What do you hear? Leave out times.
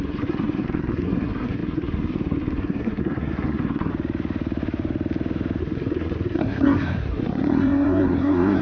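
Dirt bike engine running hard in an off-road race.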